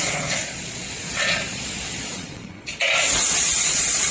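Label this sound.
laser cutter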